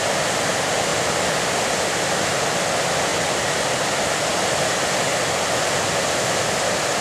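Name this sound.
river rapids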